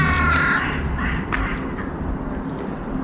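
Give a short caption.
A crow cawing in two bouts of about five caws each.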